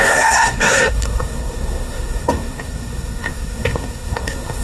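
A person chewing a mouthful of creamy vegan tuna salad, with faint scattered soft mouth clicks, after a short breathy sound at the start.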